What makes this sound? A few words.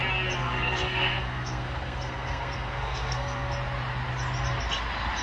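cricket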